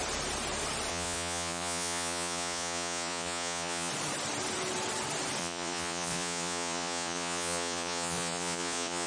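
Mountain stream water rushing over rocks at a small cascade: a steady, even rush.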